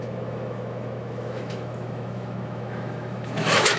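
Whitfield Advantage/Profile 30 pellet stove running with a steady blower hum. Near the end comes a brief, louder scraping rustle.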